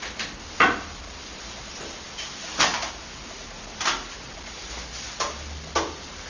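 Several short, sharp knocks and clicks at irregular intervals, the loudest about half a second in and another about two and a half seconds in.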